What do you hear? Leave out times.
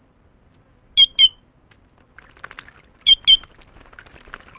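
Jays bathing in a shallow water hole.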